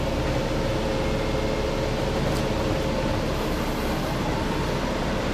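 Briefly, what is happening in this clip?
A diesel engine running steadily, with a few short knocks and clanks over it.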